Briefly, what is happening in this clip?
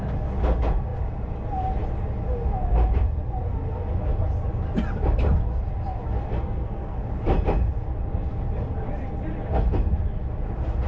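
KiHa 20 diesel railcar running along the line: a steady low rumble of engine and wheels.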